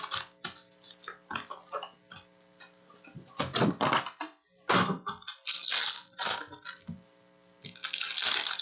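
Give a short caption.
Foil wrappers of Optic retail trading-card packs crinkling and tearing as packs are ripped open one after another. Light rustling and two sharp knocks come first.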